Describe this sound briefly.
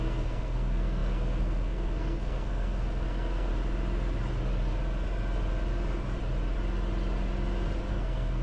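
Valmet tractor's diesel engine running steadily, heard from inside the cab.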